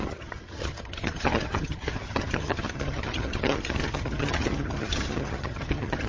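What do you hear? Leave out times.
Electric mountain bike riding over rough rock: a dense, irregular clatter of knocks and rattles from the tyres, chain and frame, over a steady low rumble.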